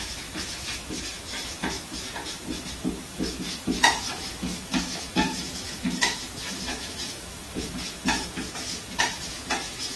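Dry-erase marker writing on a whiteboard: faint, irregular squeaks and taps of the felt tip against the board as words are written.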